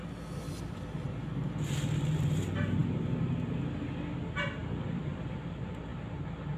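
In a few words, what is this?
vehicle engine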